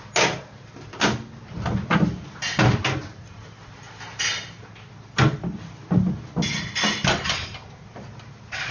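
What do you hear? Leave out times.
Irregular sharp metal clanks and knocks, sometimes several in quick succession: stainless steel pans and a hand-held stone-lifter clamp striking the steel rim and lid of a commercial cooking kettle.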